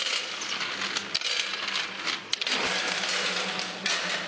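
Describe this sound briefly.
Manual combination weigher running: dense, irregular metallic clicking and clattering from its stainless-steel hoppers and the product falling through them, over a steady machine hum.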